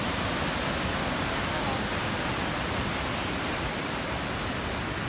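Waterfall and river rapids rushing steadily, an even wash of white water.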